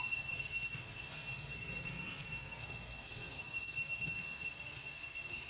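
A steady, unchanging high-pitched whine with several evenly spaced overtones over a low rumble, with a couple of faint short chirps.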